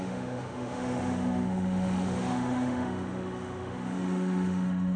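Steady low engine hum of a motor vehicle running, growing louder again about four seconds in.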